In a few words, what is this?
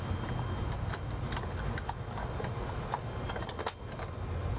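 drill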